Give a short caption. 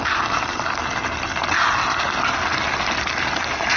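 Spaghetti in ground-beef tomato sauce sizzling and bubbling in a pot, slowly growing louder.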